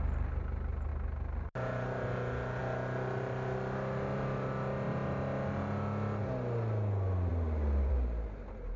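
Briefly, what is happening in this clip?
Off-road 4x4 engines revving under load in deep snow, the engine pitch swinging up and down and several times sinking away to a low drone.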